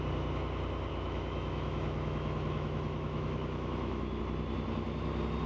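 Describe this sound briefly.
MÁV class M41 diesel-hydraulic locomotive's V12 diesel engine running steadily at close range.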